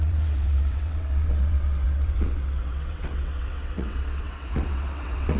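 High-heel footsteps clicking on a tiled floor, a little more than one step a second, over a steady low rumble.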